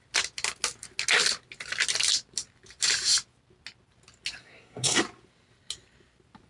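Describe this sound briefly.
Wrappers and paper being torn open and crinkled in a run of short rustling bursts, from unwrapping home pregnancy tests.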